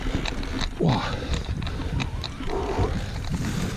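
Electric mountain bike riding over rocky, stony ground: a steady low rumble with irregular rattling clicks from the bike jolting over the stones. A rider's falling "ouh" exclamation comes about a second in.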